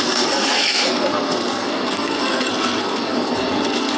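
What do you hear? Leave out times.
Passenger train running on the rails, heard from inside a coach: a steady rushing rumble with scattered clicks of the wheels over the rail joints.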